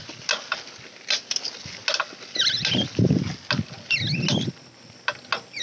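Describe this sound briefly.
Mountain bike ridden over a bumpy dirt singletrack: irregular sharp clicks and rattles from the bike jolting over the ground, with low rumbles from the tyres and wind.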